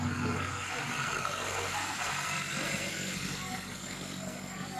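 Fire truck engine running steadily: an even low hum with a hiss of noise above it.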